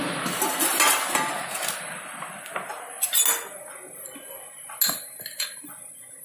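A steel spoon clinking and tapping against glass bowls a few separate times, with a close pair near the middle, as spice mix is spooned out onto cooked gooseberry segments.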